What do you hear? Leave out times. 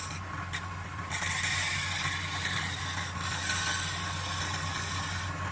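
A wood lathe runs with a steady hum while a hand-held turning tool scrapes and cuts the spinning wooden blank in repeated passes.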